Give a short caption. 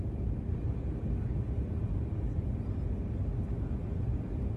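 Steady low rumble of an Airbus A320's jet engines and rushing airflow, heard inside the passenger cabin during the approach to landing.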